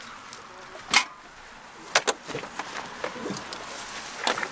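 Camping gear being loaded into the open rear cargo area of an SUV: a few sharp knocks and clunks. The loudest comes about a second in, a quick double knock follows just after two seconds, and a cluster of knocks comes near the end.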